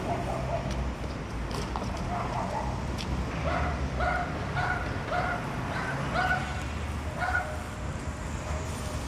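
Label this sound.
dog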